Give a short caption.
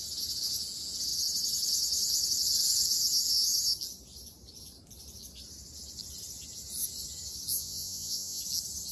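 Ryukyu large brown cicadas (Graptopsaltria bimaculata) singing in a continuous high, sizzling buzz.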